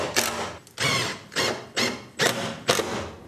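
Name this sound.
power drill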